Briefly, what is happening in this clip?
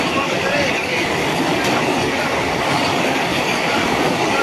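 Vande Bharat Express electric multiple-unit coaches running past close by along the platform: a steady rumble and clatter of wheels on the rails, with people talking nearby.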